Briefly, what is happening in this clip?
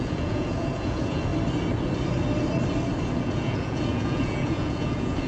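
A car driving, with steady road and engine noise.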